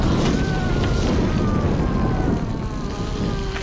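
Wind buffeting the bike-mounted action camera's microphone, with the faint whine of an electric trials motorcycle's motor under it, slowly falling in pitch.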